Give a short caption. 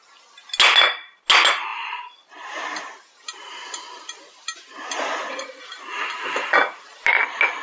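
Hammer blows on steel as a drift is driven into the hot eye of a hand-forged axe head.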